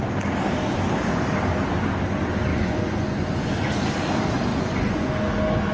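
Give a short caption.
Helicopter flying overhead: a steady engine drone and whine over an outdoor street noise haze.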